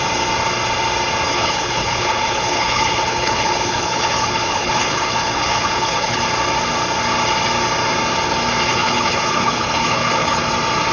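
Steady drone of running chiller plant machinery: a constant whine in the middle range over a low hum, holding even throughout.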